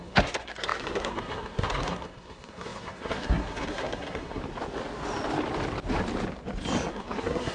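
Tent fabric rustling and crinkling as a tent is unpacked and set up, with irregular knocks and bumps of gear.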